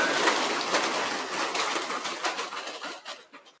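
A room of students applauding, the clapping dying away after about three and a half seconds.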